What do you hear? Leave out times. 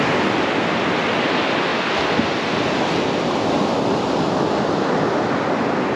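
Small ocean waves breaking on a sandy beach and washing up the shore.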